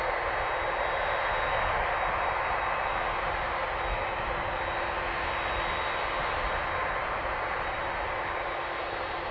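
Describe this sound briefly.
Boeing 767 jet engines running with a steady whine.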